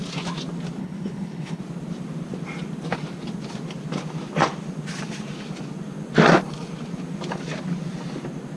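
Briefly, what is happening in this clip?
Scattered clicks and taps of a clip in the wheel-well liner being worked loose by hand, with one loud sharp snap late on.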